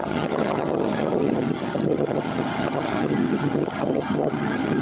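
Off-road race car engines heard from beside a dirt course, mixed into a steady, rough background noise.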